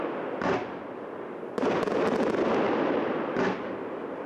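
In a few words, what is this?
fireworks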